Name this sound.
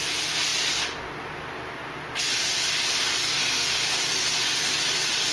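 spray gun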